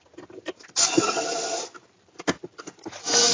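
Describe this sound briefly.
Cordless driver spinning the mounting screws that fasten wired light switches into metal electrical boxes, in four short runs of a steady whine, with clicks and knocks of handling between them.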